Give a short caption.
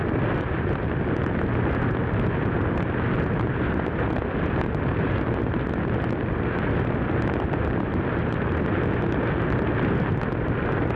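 Motorcycle, a Yamaha TDM, cruising at a steady road speed, heard from a bike-mounted action camera: heavy wind rush on the microphone mixed with engine and tyre noise.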